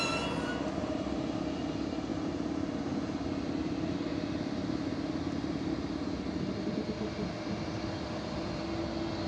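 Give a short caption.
ČD Cargo class 163 electric locomotive running close by.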